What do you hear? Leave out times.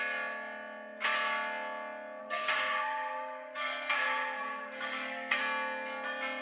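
Full peal of four bronze church bells cast in Gescher, hanging still and struck rather than swung. A steady run of strokes from the different bells, each one ringing on under the next.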